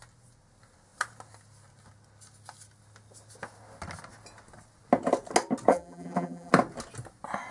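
Metal tools being picked up and handled off to the side: a run of sharp clinks, clicks and clattering from about five seconds in. Before that there are a few isolated clicks over a faint low hum.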